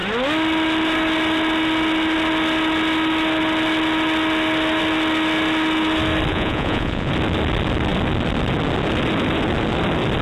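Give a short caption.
Electric motor and propeller of a HobbyKing Bixler RC plane spinning up with a rising whine.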